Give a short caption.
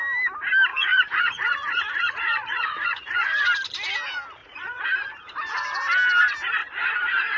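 A flock of birds calling, many short calls overlapping densely, with a few brief lulls.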